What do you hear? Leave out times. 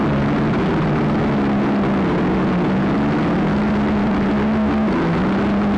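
Syma X5C quadcopter's small coreless motors and propellers whining loudly, picked up by its own onboard camera, the pitch wavering up and down as it flies.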